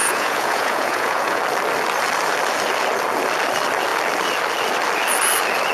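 Motorcycle at speed: a steady rush of wind and road noise on a helmet-mounted camera's microphone, with the engine running underneath.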